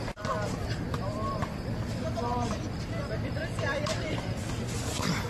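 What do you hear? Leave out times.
Players' voices calling out during a volleyball game, with sharp smacks of the ball being struck now and then.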